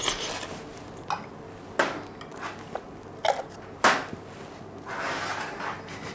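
Coffee slurped hard in a tasting: a spraying suck of air and liquid near the start and again about five seconds in, with four sharp, light clinks in between.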